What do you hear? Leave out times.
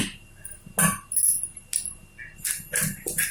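Raw egg being cracked by hand over a steel mixing bowl.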